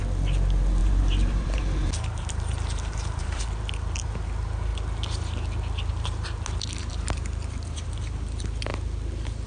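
Domestic tabby cat chewing on a pigeon carcass: irregular small clicks and crunches, with one sharp crack about six and a half seconds in.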